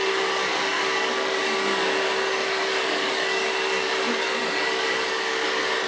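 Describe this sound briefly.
Bosch Readyy'y cordless stick vacuum cleaner running steadily: a constant motor hum over the rush of air, without change in speed.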